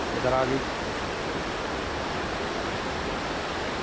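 Rain-swollen mountain river rushing over boulders: a steady, loud whitewater noise.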